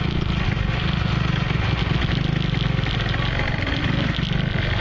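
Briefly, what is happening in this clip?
Small off-road engines running steadily while riding along: a dirt bike carrying the camera and a small ATV just ahead.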